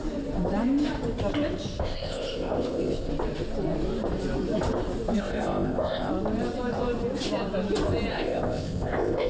Ausstellung der Schülergruppe Gesamtschule Bahrenfeld mit 1500 Holzlatten.
Blintzelbar 13
Hamburg, Germany, 31 October, 15:00